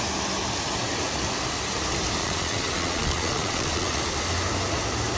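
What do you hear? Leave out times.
Water spurting from a jet and splashing down close by: a steady rushing hiss.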